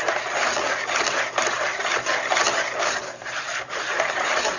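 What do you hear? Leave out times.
Wire whisk beating thin crepe batter in a bowl: a fast, steady swishing with the wires clicking and scraping against the bowl.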